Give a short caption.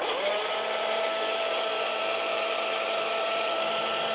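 Small electric motor of a homemade cardboard pencil sharpener running and sharpening a pencil.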